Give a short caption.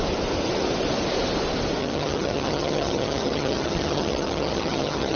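Fast-flowing floodwater rushing and churning through white-water rapids, a steady noise of turbulent water.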